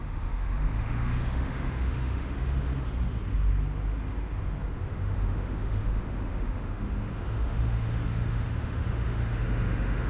tandel, veianerstrooss, traffic
At the through road of the village. The sound of the dense traffic, starting with a bus that comes from the nearby bus station.
Tandel, Veianerstrooss, Verkehr
An der Durchgangsstraße des Dorfes. Das Geräusch von dichtem Verkehr, es beginnt mit einem Bus, der aus dem nahe gelegenen Busbahnhof kommt.
Tandel, Veianerstrooss, trafic
Sur la route qui traverse le village. Le bruit d’un trafic intense ; cela commence par un bus en provenance de la gare routière située à proximité.